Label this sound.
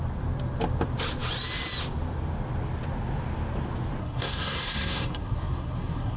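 cordless drill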